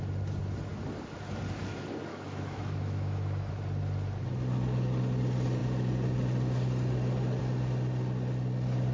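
Fishing boat's engine running steadily over rushing water. About four seconds in it rises in pitch and grows louder, then holds the higher speed.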